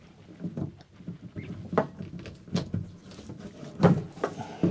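Light clicks and knocks as a fuel gauge sender unit and its float arm are worked out through the opening in a diesel tank, the metal sender knocking against the tank's mounting hole; about six separate knocks, the loudest about four seconds in.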